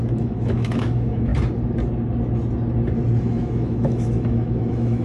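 A steady low hum, with a few faint clicks and rustles about a half and one and a half seconds in.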